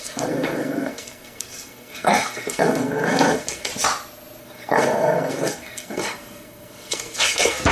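French Bulldog puppy growling and barking in short bursts. A sharp knock comes near the end.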